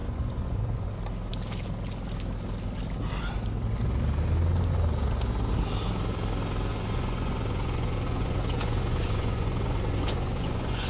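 Steady low engine drone from an electrofishing boat: the portable generator that powers the shocking booms, together with the boat's outboard motor.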